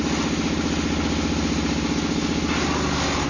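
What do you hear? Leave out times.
Engine-driven wood shredder (chipper) running steadily while wooden slats are fed in and chipped.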